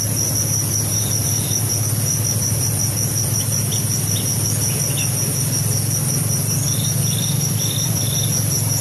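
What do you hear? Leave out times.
Insect chorus: a steady, high-pitched pulsing trill that runs on without a break, over a faint low hum, with a few faint short chirps scattered through it.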